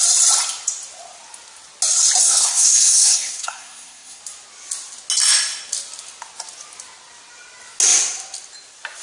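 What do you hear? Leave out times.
Steel spoon stirring water in a stainless steel pot, swishing the water and clinking against the pot in four bursts, the last two starting with a sharp clink. The salt and asafoetida just added are being stirred in.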